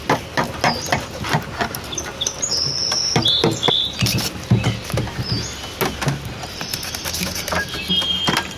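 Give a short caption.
Knife working on a sturgeon on a metal tray, skinning and scraping it.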